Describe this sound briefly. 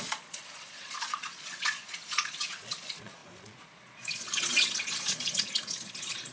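Kitchen tap running in several bursts.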